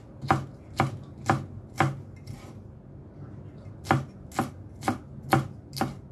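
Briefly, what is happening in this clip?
Kitchen knife chopping green chilies on a cutting board.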